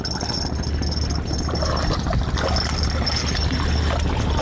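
Steady low engine hum, with a few light clicks and taps scattered through it.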